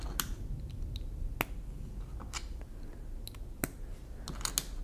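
Plastic Lego bricks and tiles clicking as pieces are pressed together and handled: a string of sharp, irregular clicks, several close together near the end.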